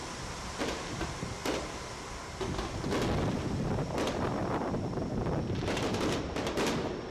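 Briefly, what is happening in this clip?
Aerial fireworks shells bursting.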